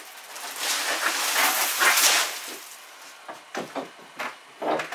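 Fiberglass insulation being torn down off a wall: a tearing, rustling noise lasting about two seconds, followed by a few light knocks.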